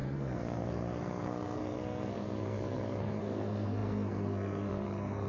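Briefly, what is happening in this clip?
Road traffic passing close by: engine and tyre noise of cars going past.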